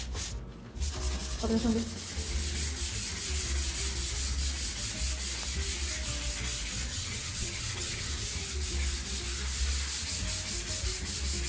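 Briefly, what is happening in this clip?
Hand sanding of dried wall putty with an emery sheet, rubbed back and forth in quick strokes: a steady scratchy hiss.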